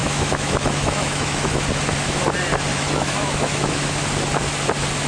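Motorboat engine running steadily at speed while towing, a constant low hum under the rush of the wake and heavy wind buffeting the microphone.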